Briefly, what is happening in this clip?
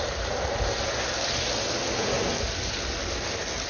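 Garden-hose spray nozzle hissing steadily as its spray spatters onto the boat's gel-coated fibreglass deck, rinsing off deck cleaner.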